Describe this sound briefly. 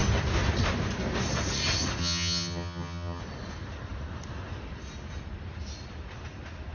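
Freight train's covered hopper cars rolling past close by: a steady rumble of steel wheels on rail, with a few brief high squeals from the wheels.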